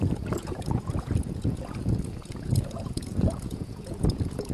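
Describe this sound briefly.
Ambient water sound: irregular lapping and splashing.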